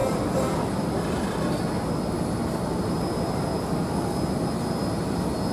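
Steady low drone of a ferry boat's engine running under way, heard from on board.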